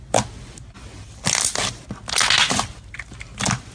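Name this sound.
slime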